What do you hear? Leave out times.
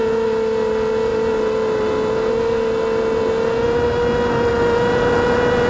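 HobbyKing FPV250 quadcopter's brushless motors and propellers spooling up for takeoff, heard from on board.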